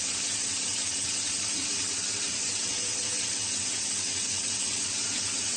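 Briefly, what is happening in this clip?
Melasty portable milking machine running.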